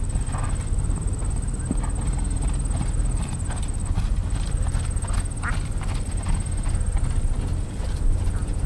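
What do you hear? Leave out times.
Horse trotting on sand footing: soft hoofbeats over a steady low rumble, with a constant high-pitched whine throughout.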